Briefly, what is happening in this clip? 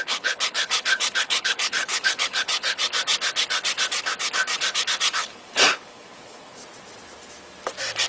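Hand sanding block rubbed in quick, even back-and-forth strokes over the squared-off cut in a wooden shotgun butt stock.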